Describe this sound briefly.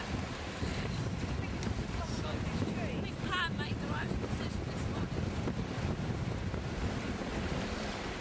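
Strong wind buffeting the microphone aboard a sailing yacht, a steady low rumble, over the rush of the sea.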